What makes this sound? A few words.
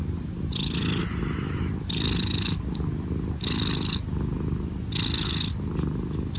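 cat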